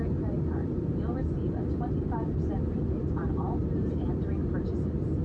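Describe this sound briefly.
Steady cabin noise of an Airbus A319-132 climbing out, heard from a window seat by the wing: its IAE V2500 turbofans and the airflow make a dense, even low rumble. Indistinct passenger chatter runs over it.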